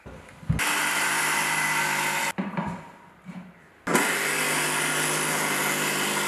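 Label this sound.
cordless drill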